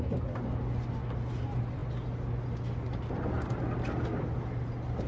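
Cabin noise inside a moving 700 series Shinkansen car: a steady low hum over an even rushing noise, with faint voices of other passengers in the background.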